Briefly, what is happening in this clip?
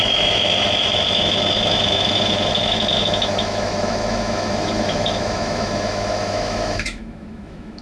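Electric rotary-vane vacuum pump switched on and running steadily as it pumps the leftover hydrogen out of the gas tubing.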